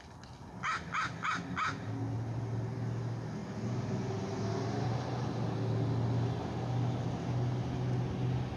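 A crow caws four times in quick, even succession about a second in. A steady low hum follows and runs on.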